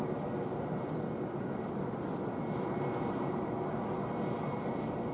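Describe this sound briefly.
Boeing 787-8 airliner on final approach heard from a distance.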